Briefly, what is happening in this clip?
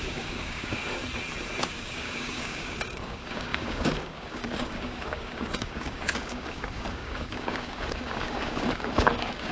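Mountain bike's rear freehub buzzing steadily as the bike coasts down a dirt singletrack, over the rustle of the tyres.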